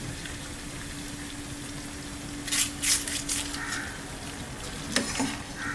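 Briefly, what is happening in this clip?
A metal spoon and spatula clinking and scraping against a pan as spices are worked into raw duck meat and onions, in a few quiet bursts over a steady low hum.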